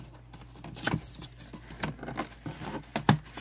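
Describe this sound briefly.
Hands handling and bending back the glossy cardboard sleeve around a plastic carry case: irregular rustles, scrapes and small knocks.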